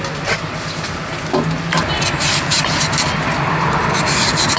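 Kitchen knife shaving the skin off a green banana in short scratchy strokes, over a steady low hum like a running engine. There are two sharp knocks in quick succession about one and a half seconds in.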